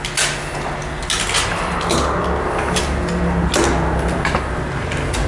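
Strip of green powder-coating masking tape being handled and pressed onto a polished aluminium wheel: a few scattered light clicks and ticks over a faint low hum.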